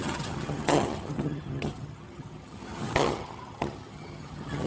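Aerial fireworks bursting overhead: about five sharp bangs at irregular intervals, the loudest about a second in and about three seconds in.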